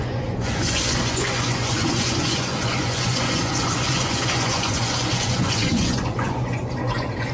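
Kitchen tap running as hands are rinsed under it, an even hiss of water that starts about half a second in and stops about six seconds in, with a knock just before it stops.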